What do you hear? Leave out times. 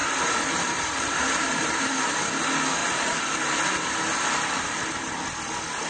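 A belt-driven 775 DC motor power spindle running at 16 volts, drilling a 17/64-inch hole with the drill under load, its pitch wavering slightly as it cuts.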